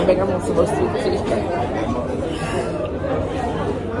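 Indistinct background chatter of many voices in a busy restaurant dining room, steady throughout.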